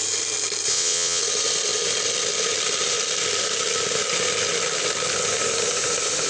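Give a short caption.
Washed, chopped vegetables sizzling in a hot pressure cooker.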